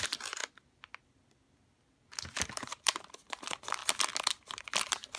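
Clear plastic cable bags crinkling and rustling as they are handled. The crinkling stops for about a second and a half near the start, then runs on continuously.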